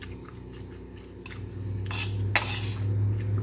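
A metal spoon and fork clinking and scraping on a ceramic plate of rice during a meal, with a few short clicks and two louder scrapes about two seconds in.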